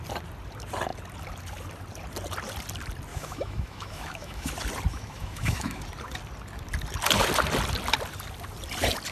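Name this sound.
dog splashing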